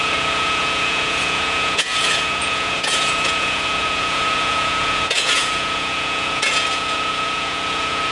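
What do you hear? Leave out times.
A steady engine drone with a constant high whine, under scattered sharp cracks and snaps from the burning house.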